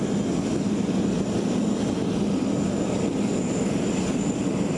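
Steady noise of jet aircraft engines running on an airport apron, with a thin high whine held throughout.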